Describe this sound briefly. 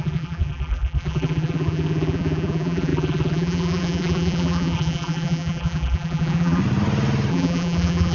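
A swapped-in 440cc single-cylinder engine in a golf-cart buggy, running steadily under throttle as the cart drives.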